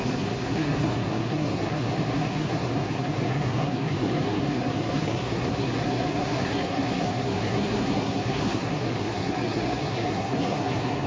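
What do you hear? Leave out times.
CP 1900-series diesel locomotive No. 1909 with its engine running steadily as it moves along the line.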